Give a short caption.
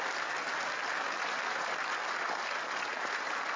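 Wedding guests applauding, a steady round of clapping from a large gathering.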